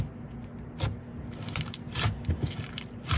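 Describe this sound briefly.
Slime being played with by hand, with a run of irregular sticky clicks and pops.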